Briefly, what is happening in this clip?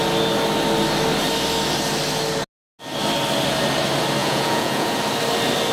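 Walk-behind drum floor sanding machine running steadily as it sands down an old wooden parquet floor.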